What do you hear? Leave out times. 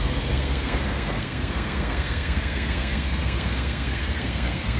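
Wind buffeting the microphone.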